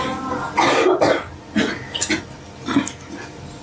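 A man coughing several times in short bursts, the two strongest close together about a second in, then a few weaker ones.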